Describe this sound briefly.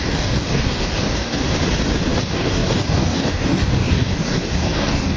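Freight train of covered hopper cars rolling past close by: a steady rumble and rattle of steel wheels on the rails.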